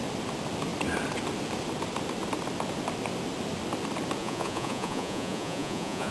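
A plastic spoon stirring powdered mocha mix into coffee in a plastic cup, making many quick light clicks and taps against the cup, over a steady rushing noise.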